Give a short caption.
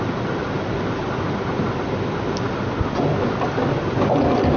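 Domestic sewing machine stitching in two runs during free-motion ruler quilting of straight crosshatch lines.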